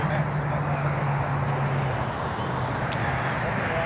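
Steady low hum of a GWS Slow Stick's electric motor and propeller overhead, dropping slightly in pitch and fading about halfway through, over a constant rushing noise.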